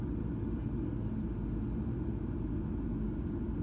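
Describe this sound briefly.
Steady cabin noise inside a Boeing 737-800 in flight: an even, loud rumble of airflow and its CFM56-7B turbofan engines, with several steady whining tones above it.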